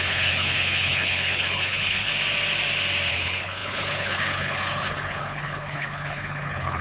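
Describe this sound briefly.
Tractor engine running hard while towing a jeep stuck in mud.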